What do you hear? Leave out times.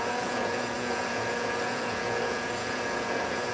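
Personal single-serve blender running steadily at an even pitch, blending a green smoothie.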